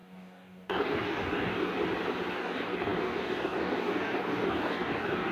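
A steady rushing background noise, like a room fan or air conditioner, that starts abruptly about a second in after near quiet with a faint hum.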